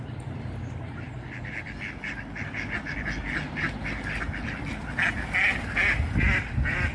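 Ducks quacking in a fast run of short calls, several a second, starting about one and a half seconds in and getting louder in the second half, with a low thump about two-thirds of the way through.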